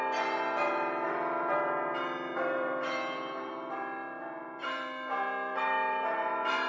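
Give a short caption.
A peal of bells rings continuously, struck one after another in quick succession with their long ringing tones overlapping.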